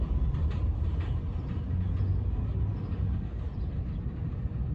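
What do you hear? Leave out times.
Subway train running away along elevated track, a steady low rumble of wheels on rail with a few clicks early on, slowly fading as it moves off.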